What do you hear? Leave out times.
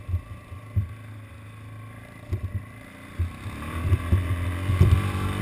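ATV engine running at low speed.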